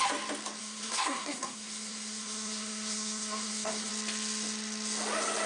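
Hermance Accu-Systems OHV CNC boring and routing machine running: a steady motor hum, with two sharp noises about a second apart near the start and a higher whirring swell near the end.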